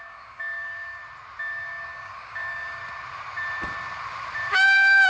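Level-crossing warning bell ringing about once a second, each stroke fading before the next. About five seconds in, the approaching Koleje Śląskie electric multiple unit sounds a short, loud horn blast, then the train's running noise rises as it nears.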